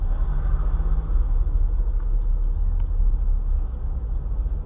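A car's engine and road noise from inside the cabin make a steady low rumble, with a faint click about three seconds in.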